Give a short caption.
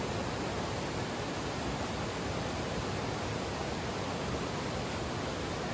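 Vazhachal Falls.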